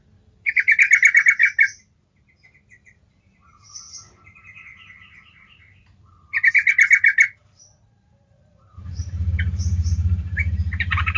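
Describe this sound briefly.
Yellow-vented bulbul calling.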